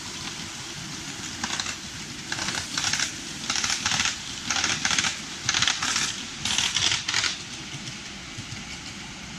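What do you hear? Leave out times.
Miniature steam locomotive working a passenger train, its exhaust chuffing in a steady beat.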